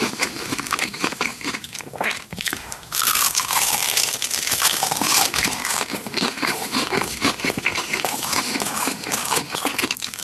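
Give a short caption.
Close-miked crunching and chewing of crispy, air-fried fried chicken dusted with seasoning powder, crackling bites and chews throughout.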